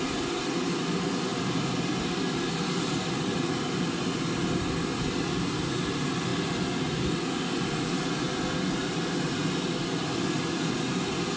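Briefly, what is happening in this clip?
BR Standard Class 5 steam locomotive on the move: a steady rushing and rumbling of wind and running noise.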